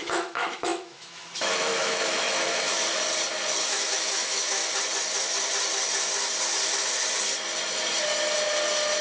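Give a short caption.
A few short rips of tape being pulled from a roll and pressed around a block of wood.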